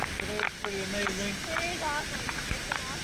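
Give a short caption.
Water splashing and slapping against a waterproof action camera held at the surface of the pool: a scatter of sharp clicks over a steady hiss. Indistinct voices of other bathers rise and fall in the background.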